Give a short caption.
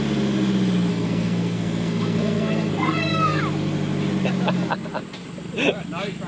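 Toyota Hilux engine revving up and down under load as the ute strains in a deep mud rut, its pitch rising and falling several times.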